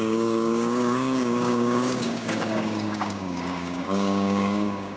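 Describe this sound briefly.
Rally car engines at high revs as cars pass at speed on a gravel stage. A loud rushing noise comes first.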